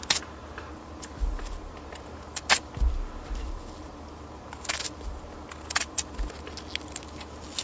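Raw potatoes being cut in half by hand with a small knife: several short, sharp clicks as the blade goes through, spread a second or two apart, with soft handling sounds between them.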